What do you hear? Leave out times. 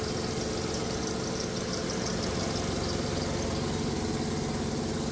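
Mercedes-Benz OM926LA 7.2-litre turbocharged inline-six diesel idling steadily during a test run, out of the truck.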